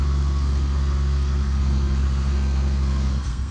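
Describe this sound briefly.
Shacman F3000 dump truck's diesel engine running steadily while driving, heard inside the cab.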